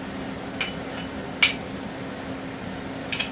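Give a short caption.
A few light metallic clicks and taps as a quick-detach scope mount is tried on a 20 mm rail.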